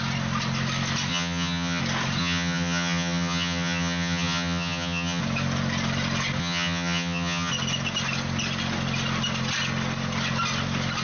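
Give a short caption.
Tractor engine running steadily as it pulls a mounted seed drill through the soil during sowing.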